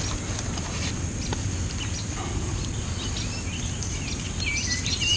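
Steady low outdoor background rumble, with a few faint bird chirps about four and a half seconds in.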